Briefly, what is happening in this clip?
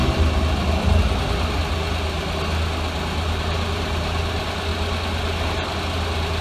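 An engine running steadily at idle with a deep low drone.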